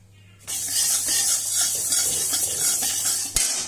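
Flat metal spatula stirring dry split moong dal in a metal wok: the lentils scrape and rattle against the pan as they dry-roast. It starts about two-thirds of a second in and stops near the end with one sharp knock.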